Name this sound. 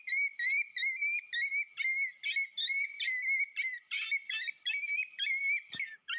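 dog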